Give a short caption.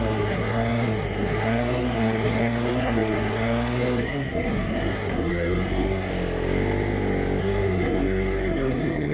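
ATV engine revving under load as the quad is driven through a deep mud hole, its note rising and falling again and again with the throttle.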